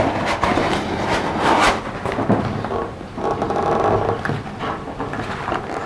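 A rubber washing-up glove being pulled on and worked onto the hand: irregular rustling and rubbing, with sharper snaps at the start and about one and a half seconds in.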